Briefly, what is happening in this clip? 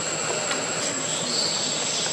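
Steady high-pitched insect drone from the forest.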